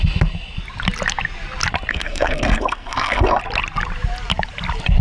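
Water sloshing and splashing around a GoPro that is carried underwater and then bobs at the surface of a water-park rapids river. Many sharp knocks and pops of water against the camera housing, with bubbling.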